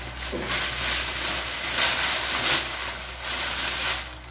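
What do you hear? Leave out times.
Clear plastic bag wrapping crinkling and rustling as it is handled and pulled off a loudspeaker cabinet, unevenly, with many short swells.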